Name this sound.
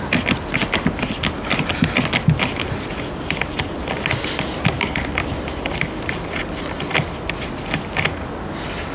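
wrench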